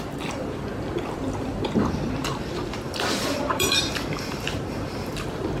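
Metal fork clinking and scraping on a plate as spaghetti is twirled: scattered light clinks, with a short rattling scrape about three and a half seconds in that is the loudest sound.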